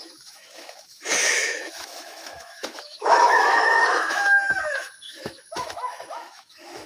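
A rooster crows once, a little over two and a half seconds in: a loud call of about a second and a half that ends in a falling note. A short burst of hiss comes about a second in.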